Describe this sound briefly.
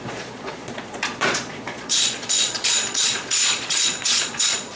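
A few knocks of metal parts being handled.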